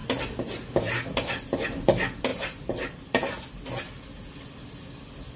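A utensil stirring and scraping in a frying pan, about two or three strokes a second, over the light sizzle of garlic frying. The stirring stops about three and a half seconds in and the sizzle carries on.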